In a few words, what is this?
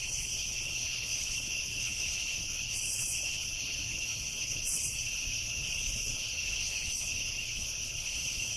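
insects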